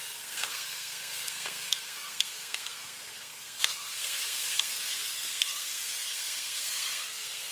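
Chopped pork sizzling as it is spooned into a hot steel frying pan, over a steady frying hiss. A metal spoon clinks sharply against the ceramic bowl and pan about seven times through the first six seconds.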